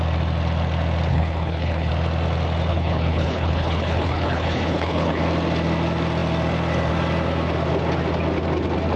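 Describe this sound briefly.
Tractor engine running steadily at constant speed.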